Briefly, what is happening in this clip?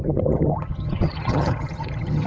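Sea water sloshing and gurgling against a half-submerged action camera, with a dense low rumble and many sharp splashes and knocks on the housing.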